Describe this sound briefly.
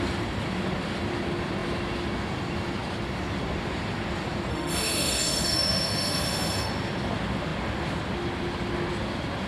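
Freight train of covered hopper cars rolling past, with a steady rumble of wheels on rail.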